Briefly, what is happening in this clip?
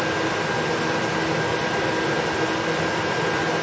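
Steady hum of a Fadal 3016 CNC vertical machining centre powered up and idling, its cooling fans and electrics running with several steady tones.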